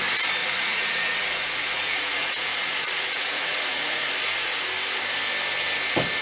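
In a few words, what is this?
electric drill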